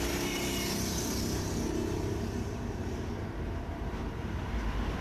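Steady rumble of motor traffic in the background, with an engine passing by during the first couple of seconds.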